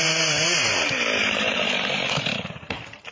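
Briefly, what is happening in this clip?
Two-stroke chainsaw cutting into a large tree trunk at full throttle, its pitch dipping and recovering as the chain loads up in the cut.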